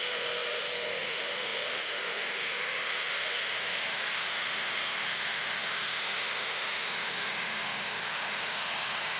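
Modified-class pulling tractor's engine held at full throttle and high revs while it drags the weight-transfer sled, with a steady, loud note. It drops off suddenly near the end as the run finishes.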